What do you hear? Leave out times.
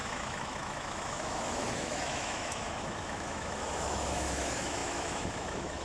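Highway traffic, trucks and cars, passing at speed over a steady low rumble, swelling as each vehicle goes by.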